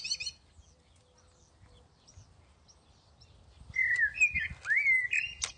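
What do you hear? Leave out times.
Recorded bird calls played from a phone through a small speaker as a hunting lure.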